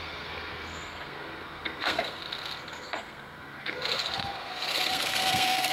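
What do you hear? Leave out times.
Level-crossing barrier drive whining as the barrier arms rise: a tone that climbs briefly.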